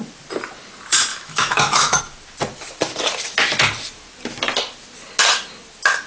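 Irregular metallic clinks and knocks from handling an aluminium moka pot and taking the lid off a coffee tin. There are about a dozen sharp taps, and they stop near the end.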